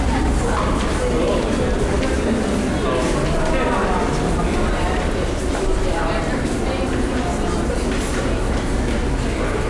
arrival at the ferry terminal, passage ambience, Mgarr, Gozo
(SD702, DPA4060)
Triq Ix Xatt, Mgarr, Malta, 4 April 2017